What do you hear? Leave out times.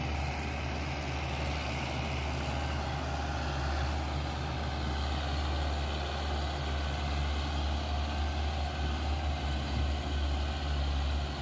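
Belarus tractor's diesel engine running steadily under a heavy towing load.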